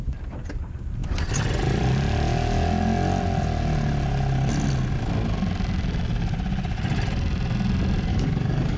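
New Yamaha 4 hp single-cylinder four-stroke outboard motor being broken in; it comes up in level about a second in and then runs steadily.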